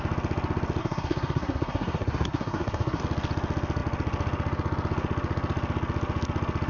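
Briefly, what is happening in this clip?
Motor Sich walk-behind tractor's engine running steadily.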